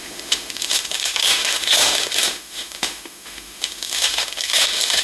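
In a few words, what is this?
card pack wrapper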